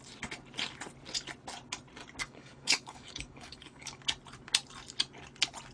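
A person chewing a mouthful of smoked duck breast with chives, lips smacking in irregular clicks a few times a second.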